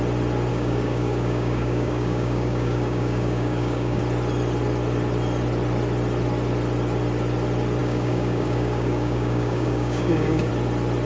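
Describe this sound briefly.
A steady low mechanical hum, as from a running motor or fan.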